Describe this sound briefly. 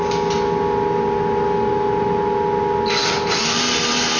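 Cordless drill driving a trim screw into a wooden header.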